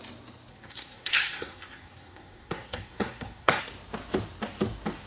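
Squeegee swiped over wet window film on car door glass. There are two single strokes about half a second in, then a quick run of short swipes at about four a second from about two and a half seconds in.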